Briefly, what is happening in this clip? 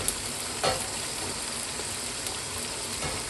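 Pork ribs frying in their own rendered fat in a pan: a steady sizzle. Now and then the sharp click of tongs against a comal as garlic cloves and dried chiles are turned.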